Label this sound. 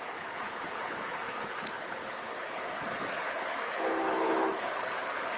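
train horn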